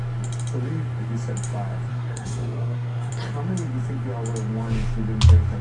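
Scattered, irregular clicks from a computer mouse and keyboard over a steady electrical hum, with two heavy low thumps near the end.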